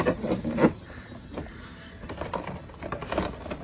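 Carded action figures in plastic blister packs clicking and clattering against each other and the peg hooks as they are flipped through by hand, a dense run of clicks in the first second, then scattered ones.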